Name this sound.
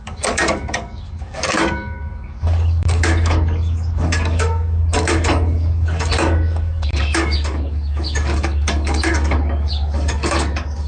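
tractor linkage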